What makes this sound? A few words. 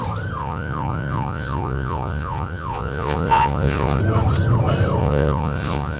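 police siren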